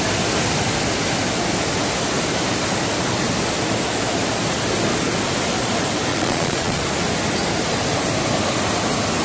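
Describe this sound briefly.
Waterfall in full flow: a steady, loud rush of falling water.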